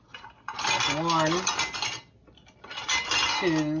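A spoon scraping and clinking against a small ceramic bowl in two spells, scooping out chopped green onions, with a short voiced hum during each.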